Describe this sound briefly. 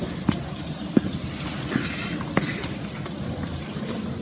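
Footsteps going down concrete stairs: faint, irregular taps and scuffs over a steady low hiss.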